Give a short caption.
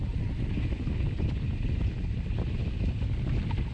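Mountain bike rolling fast down a dirt singletrack: steady wind buffeting on the microphone over tyre rumble, with many small knocks and rattles from the bike over the rough ground.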